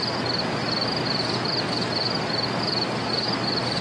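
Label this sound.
cricket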